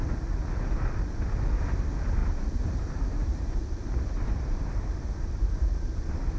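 Steady low rumble of wind buffeting the microphone, mixed with the distant drone of a Boeing twin-jet airliner's engines on final approach.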